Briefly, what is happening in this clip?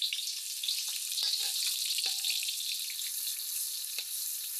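Salted fish frying in hot oil in a steel wok.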